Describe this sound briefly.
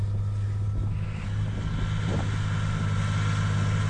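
John Deere 8100 tractor's six-cylinder turbo diesel running steadily under load as it pulls an offset disc harrow through the soil, a deep engine hum over a constant hiss.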